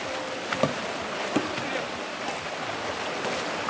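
Steady rush of fast-flowing river water, with a couple of short sharp knocks about a second in and again half a second later.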